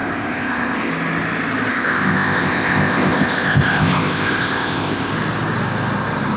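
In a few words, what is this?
car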